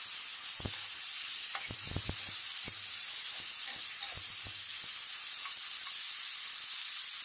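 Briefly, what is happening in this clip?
Onions, tomatoes and spices frying in hot oil in a non-stick wok, sizzling steadily, with irregular knocks and scrapes of a spatula stirring them.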